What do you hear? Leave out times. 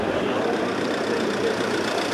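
Road traffic noise.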